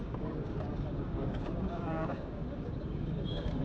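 Speech over a steady low rumble of outdoor background noise.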